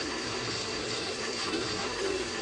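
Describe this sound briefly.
Space Shuttle solid rocket booster burning in powered ascent, heard through its own booster-mounted camera: a loud, steady rushing noise that does not change, with a thin steady high whine over it.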